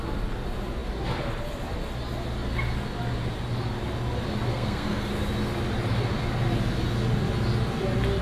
員林華城市場, Yuanlin City - Rest in the market
Rest in the market, Traffic sound, Walk through the market
Changhua County, Taiwan, 6 April 2017